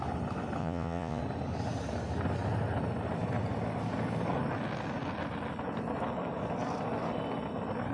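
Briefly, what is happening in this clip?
Oxy-acetylene welding torch flame burning with a steady, continuous rushing noise.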